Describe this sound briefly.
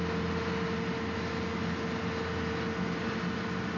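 Fishing boat's engine running steadily under way, with a constant hum over the rush of water from the wake.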